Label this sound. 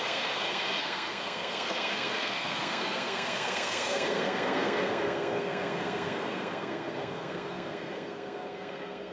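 train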